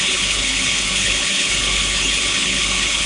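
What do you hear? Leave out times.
A John Deere diesel marine generator of 70 kW running steadily at operating warmth, a constant mechanical hum with several held tones, while oil is drawn from its dipstick tube by hand vacuum pump.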